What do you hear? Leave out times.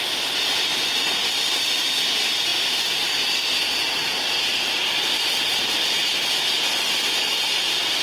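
Airbus H135 helicopter running on the ground with its main rotor turning: a steady turbine whine over the rotor's rush, warming up after engine start.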